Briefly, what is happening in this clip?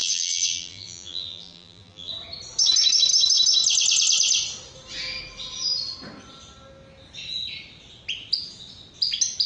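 European goldfinch singing.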